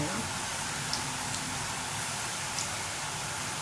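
Karasev dough strands deep-frying in hot oil: a steady sizzle with an occasional faint crackle.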